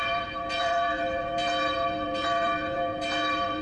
Former ambit of the monastery of Ursula. One side is the building of the New Scene National Theater, the other baroque building of the monastery.
The bells from the Ursula Church